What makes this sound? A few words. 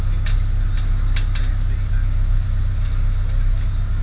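boat engine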